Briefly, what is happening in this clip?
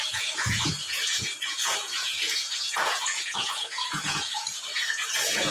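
Close-up eating sounds: wet chewing and lip-smacking as food is eaten by hand, in short irregular bursts.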